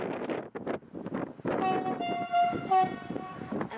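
An SNCF B 81500-series bi-mode AGC train sounds its horn once as it approaches, for about a second and a half in the middle, over a steady rushing noise.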